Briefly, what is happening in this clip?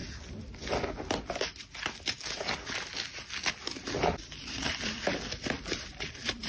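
Dry clumps of baking soda mixed with sand crunching and crumbling as fingers squeeze and break them, a dense run of irregular crackles over a gritty rustle.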